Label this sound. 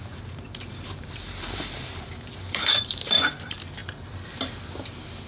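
cough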